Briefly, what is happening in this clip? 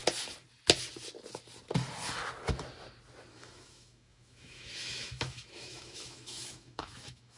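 Hands handling an album's card CD sleeve and paper inserts: paper and card rustling and sliding, with scattered taps and clicks.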